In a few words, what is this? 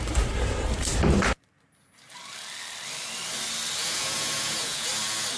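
reciprocating saw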